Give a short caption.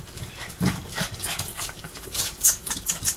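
Yorkshire terrier puppies scuffling about their pen.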